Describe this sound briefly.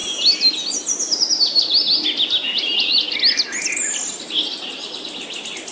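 Small birds singing and chirping: many short, high twitters and trills that overlap one another.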